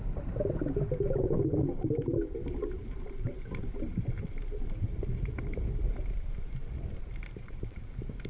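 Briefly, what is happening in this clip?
Muffled underwater sound picked up by a diving camera: low churning of water and bubbling.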